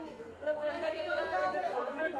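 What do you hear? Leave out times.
Several voices talking and calling out at once, overlapping chatter in a crowded room.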